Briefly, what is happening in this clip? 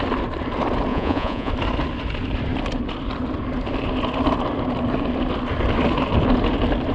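Fezzari La Sal Peak hardtail mountain bike rolling fast over slickrock and rocky dirt.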